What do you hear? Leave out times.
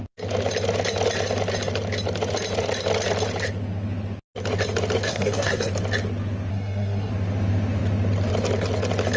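Black domestic sewing machine running steadily, its needle stitching piping onto a suit.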